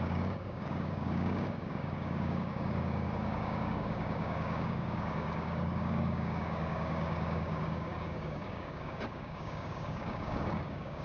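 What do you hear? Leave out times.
Engine of a six-wheel-drive trial truck running under load as it crawls over rocky ground.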